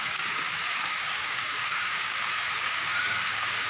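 Steady rain falling on palm fronds and foliage: an even, unbroken hiss.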